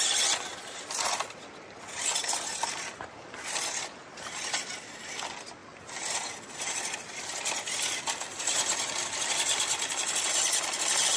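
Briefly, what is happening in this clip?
WPL C24 1/16-scale RC crawler's small electric motor and geared drivetrain whining as it is driven over rough ground in stop-start throttle bursts.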